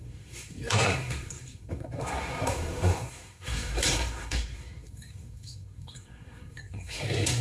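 Handling noises: knocks, scrapes and rustles in four short bursts, about half a second in, around two and a half and three and a half seconds in, and near the end, as a wooden wick-centering bar is picked up and fitted over a candle jar on a tray.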